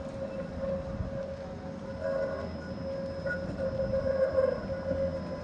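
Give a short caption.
Tatra tram set running slowly through a curve: low rumble of the wheels on the rails with a steady whining squeal.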